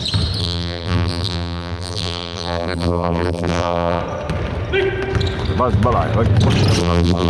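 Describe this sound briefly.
A basketball being dribbled and bounced on a hardwood court during play, with players' voices calling out over it.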